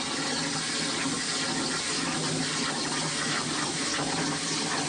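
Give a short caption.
CNC plasma torch on a JD Squared 5x10 MAD table cutting steel plate: a loud, steady hiss of the plasma arc and its air stream, without a break.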